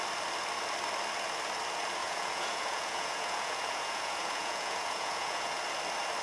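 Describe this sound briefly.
Film projector running steadily: an even, continuous mechanical noise with a few faint steady tones.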